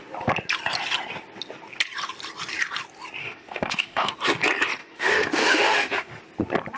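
A chunk of ice being bitten and crunched close to the microphone: a dense run of crisp cracks and crunches mixed with wet chewing.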